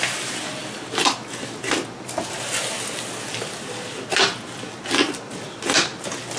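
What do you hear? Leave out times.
Hands kneading and folding a large mass of floam slime packed with styrofoam beads: a soft rustle of beads with about half a dozen sharp pops and crackles from the slime.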